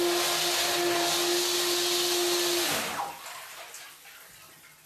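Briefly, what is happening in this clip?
RC speedboat's brushless electric motor running at a steady whine, its propeller churning and spraying bathtub water while it is run to flush the boat's water-cooling system.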